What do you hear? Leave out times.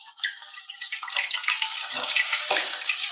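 Chicken leg pieces deep-frying in hot oil in a kadai: a steady crackling sizzle, with a few light knocks as a slotted metal spoon turns the pieces in the pan.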